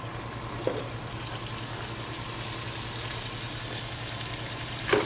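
Battered bream pieces deep-frying in a pan of hot oil: a steady bubbling sizzle with fine crackle. A short louder knock comes near the end.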